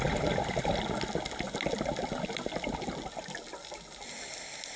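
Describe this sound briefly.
Scuba diver breathing through a regulator, heard underwater: a short hiss on each inhale.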